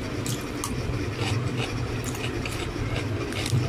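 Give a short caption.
A person chewing a spoonful of saucy sweet and sour pork close to the microphone, with scattered short wet mouth clicks and smacks.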